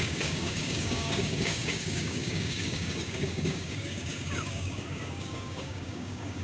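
Coal train's freight wagons rolling past, a steady rumble with the wheels clicking and clacking over the rail joints. It eases off a little in the second half as the last wagons go by.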